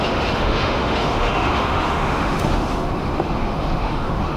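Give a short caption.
A flock of waterbirds calling, many overlapping chirps and honks, over a steady low rumble.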